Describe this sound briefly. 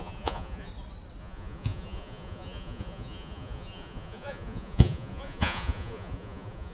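A football being kicked on an artificial-turf pitch: about half a dozen sharp thuds at irregular intervals, with players' distant shouts in between. A steady low rumble runs underneath.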